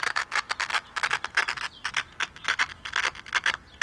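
Rapid, irregular scratchy crackling: many short sharp bursts a second with brief gaps.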